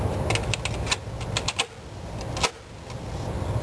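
Plastic clicks and clacks of a cassette tape being pushed into an Akai boombox's tape deck and the deck door shut, a quick run of small clicks followed by one louder click about two and a half seconds in, over a steady low rumble.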